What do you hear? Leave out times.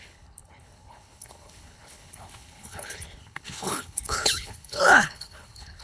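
A dog's short vocal sounds, each falling in pitch.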